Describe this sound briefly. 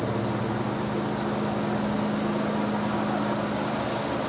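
Steady high-pitched insect trill.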